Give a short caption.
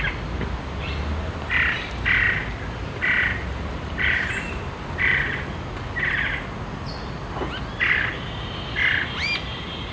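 Rufous-tailed jacamar calling.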